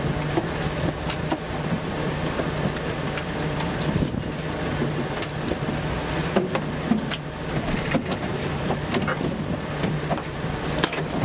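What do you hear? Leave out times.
A fishing boat's motor running steadily, with splashing water and irregular knocks and clatter from the net and gear on the deck.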